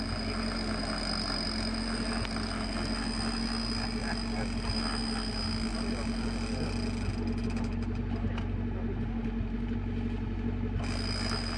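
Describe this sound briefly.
Off-road buggy's engine idling steadily, a constant low hum.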